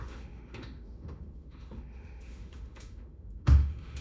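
Louvered bifold closet door being opened by hand: light clicks and rattles, then a sharp thump about three and a half seconds in.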